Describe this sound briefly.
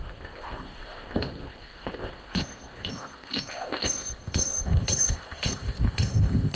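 A ratchet tie-down strap being cranked tight on the camp gear.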